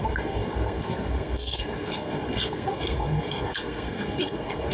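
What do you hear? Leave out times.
Close-up eating sounds: chewing with scattered crisp clicks and wet mouth smacks as raw cucumber and grilled pigeon are eaten by hand.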